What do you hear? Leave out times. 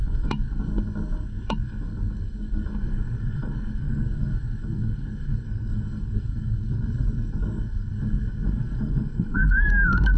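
Wind buffeting a camera mounted high on a sailboat's mast, a steady low rumble.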